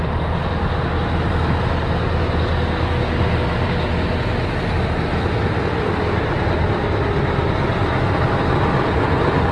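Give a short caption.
Scania R 560's 15.6-litre V8 diesel idling steadily.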